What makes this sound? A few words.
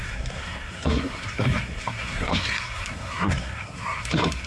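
water lapping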